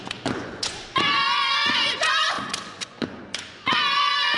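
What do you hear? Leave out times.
Step team stepping: a rapid run of sharp foot stomps and hand claps on a hardwood gym floor.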